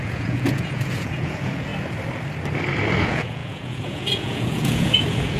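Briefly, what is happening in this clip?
Busy street traffic noise: vehicle engines running and passing, a steady low rumble with scattered short clicks.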